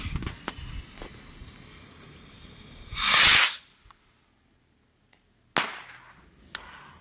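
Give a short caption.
Fireworks rocket being lit: a lighter clicks.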